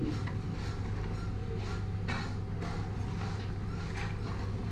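Fried cashew nuts rustling and clattering as they are scooped and tossed with a metal spoon in a large metal basin, about two to three strokes a second, over a steady low hum.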